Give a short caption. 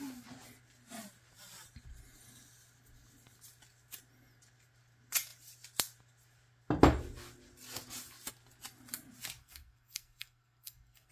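Painter's tape being pulled from the roll and handled while a strip is laid across a foam-board joint: scattered sharp clicks and rustles.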